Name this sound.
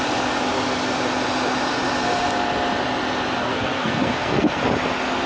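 lock machinery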